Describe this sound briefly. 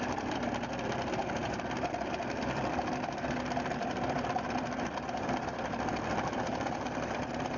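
Farm machinery running with a steady mechanical clatter.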